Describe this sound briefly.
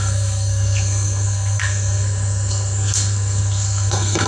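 Whole spices heating in oil in a nonstick pan.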